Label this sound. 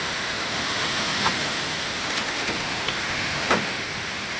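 hail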